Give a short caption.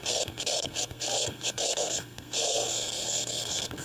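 Handwriting on a tablet's touchscreen: short scratchy strokes in irregular bursts, with light taps between them, as letters and brackets are written.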